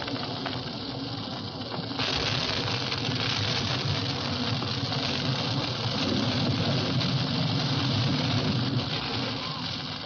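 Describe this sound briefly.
A brushwood pyre burning, with steady crackling.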